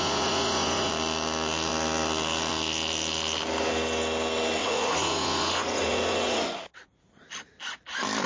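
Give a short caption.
Cordless rotary hammer drill drilling into a rendered block wall.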